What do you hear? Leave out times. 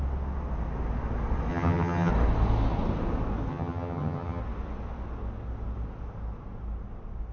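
Two cars passing one after the other on a quiet street, their tyre and engine noise swelling and fading.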